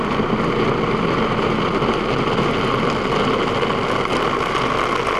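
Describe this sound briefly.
Automatic car wash heard from inside the car.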